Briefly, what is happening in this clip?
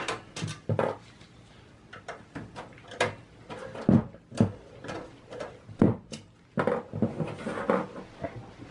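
Irregular clicks, taps and knocks from handling screws, a screwdriver and a steel computer case.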